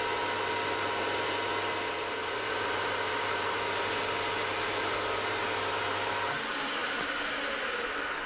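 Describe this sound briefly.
Small metal lathe running at speed, a steady whine of several tones with a noisy edge, as a button insert cutter turns down a small tape-drive spindle.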